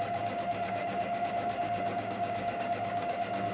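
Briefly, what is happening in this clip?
Electric sewing machine running steadily, stitching a narrow zigzag hem along the edge of a fabric ruffle.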